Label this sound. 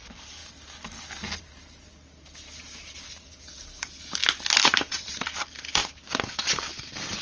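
packaging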